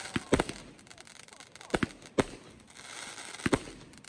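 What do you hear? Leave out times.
Fireworks going off.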